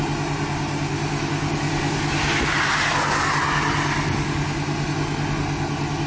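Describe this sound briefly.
Claas Lexion 670 combine harvester running steadily at work, a constant engine and machinery drone.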